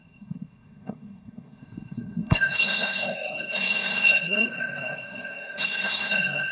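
Fire alarm bell ringing loudly, starting suddenly almost two and a half seconds in, its clanging swelling and fading in surges.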